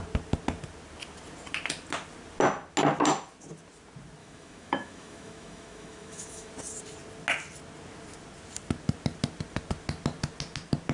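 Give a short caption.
Spice shaker jars shaken over a glass bowl of raw chicken.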